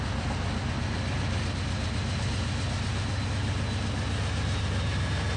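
Amtrak GE P42DC diesel locomotive approaching at speed with its train, a steady low engine rumble and the rush of wheels on rail building as it nears. Near the end a faint high whine drops in pitch as the locomotive draws level.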